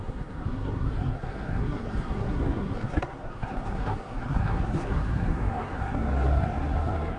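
Ride-along sound on a Yamaha R15 V3 motorcycle: its single-cylinder engine running at low road speed amid steady wind and road noise, as a tipper truck passes close by in the opposite direction.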